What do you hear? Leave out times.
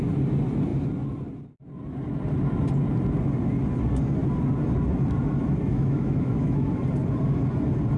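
Steady low cabin noise of an Airbus A320 in flight, engine and airflow noise heard from a window seat.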